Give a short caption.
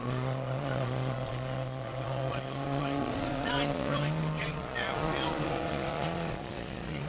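Rally car engine heard from inside the cabin, its revs climbing and dropping repeatedly through gear changes on a twisty stage.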